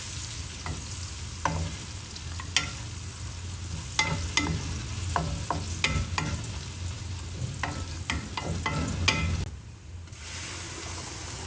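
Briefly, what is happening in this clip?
Sliced onions sizzling as they fry in oil in an aluminium wok, browning, with a spatula scraping and knocking against the pan as they are stirred.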